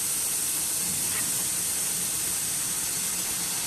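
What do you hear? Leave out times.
Air hissing steadily out of a truck tire's valve stem as the valve core is held pressed, deflating the tire so its pressure sensor registers a drop during a tire pressure monitoring system relearn.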